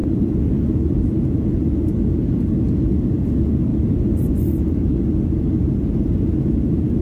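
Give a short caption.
Steady low rumble of jet airliner cabin noise in flight, heard from a window seat, unchanging throughout.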